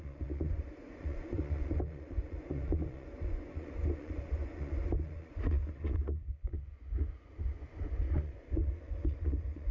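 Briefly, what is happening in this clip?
Water sloshing and slapping against a surfboard right under a board-mounted action camera, heard as a loud, churning low rumble with occasional knocks.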